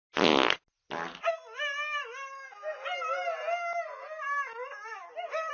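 Husky howling in several long, wavering calls that bend up and down in pitch, starting about one and a half seconds in. A few short noisy bursts come before it.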